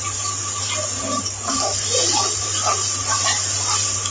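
Steady background hiss with faint light scraping and clinking of a metal spoon stirring a wet spice mix in a steel bowl.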